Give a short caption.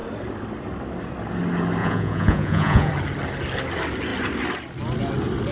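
P-51 Mustang Merlin V-12 engines in a run of separate shots.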